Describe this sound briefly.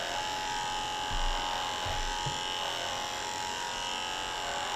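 Electric dog grooming clippers running with a steady hum as they trim a Bernedoodle puppy's hair around his rear in a sanitary trim.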